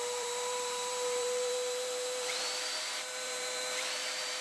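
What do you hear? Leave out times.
Dremel-style rotary tool with a small diamond cutoff disc, just up to speed and running with a steady high whine as a tungsten welding electrode is ground to a point against the disc. Its pitch sags briefly several times, as the tool is loaded by the tungsten pressed against the disc.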